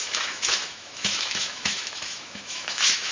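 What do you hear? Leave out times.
Hands pressing and patting a soft filled dough roll on crinkly baking paper.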